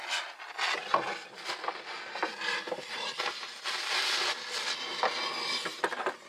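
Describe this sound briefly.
A small firework burning inside a clear plastic jar: a dense hiss of sparks with many sharp crackles.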